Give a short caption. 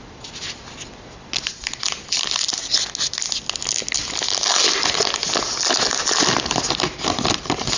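A trading card pack wrapper being torn open and crinkled by hand.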